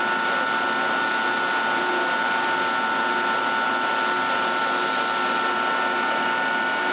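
5-inch Giddings & Lewis CNC horizontal boring mill running smoothly: a steady even hiss with two steady high-pitched whining tones.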